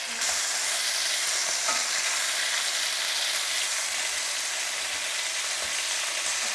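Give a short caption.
Chicken pieces sizzling in hot oil in a nonstick pot, with light clicks of tongs turning them.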